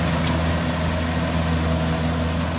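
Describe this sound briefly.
Kubota DC70 combine harvester running steadily at working speed: a constant low engine drone under a broad rush of machinery noise.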